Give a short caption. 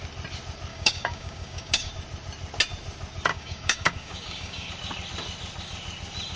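Butcher's cleaver chopping beef on a wooden log chopping block.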